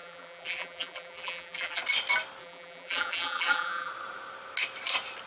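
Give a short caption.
Metallic clicking and ticking from a bottle-jack shop press being worked slowly to press a wheel bearing race into a rotor hub.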